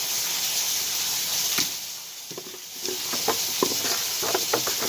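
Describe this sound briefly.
Steady hiss of water running and draining from a dismantled stopcock, left open because the water supply cannot be shut off.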